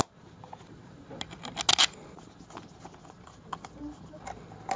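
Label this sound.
fabric shaver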